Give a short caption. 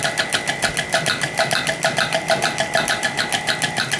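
Homemade electromagnetic 'beatbox' of wood and pasta.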